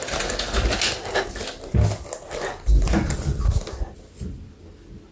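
Rustling and knocking from a phone being handled and carried about, with two dull thumps about two and three seconds in, going quiet near the end.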